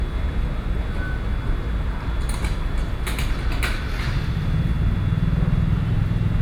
中山區集英里, Taipei City - Night at the intersection
.Night at the intersection, Sitting on the roadside, Traffic Sound
Please turn up the volume a little. Binaural recordings, Sony PCM D100+ Soundman OKM II